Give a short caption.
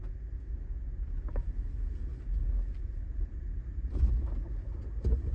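2020 Jeep Wrangler Sahara driving up a rough driveway in four-wheel drive: a steady low rumble.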